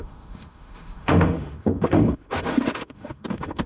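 Scrap boards being thrown down: a heavy wooden thunk about a second in, then several lighter knocks and clatters.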